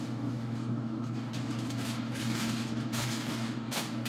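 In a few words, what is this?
aluminium foil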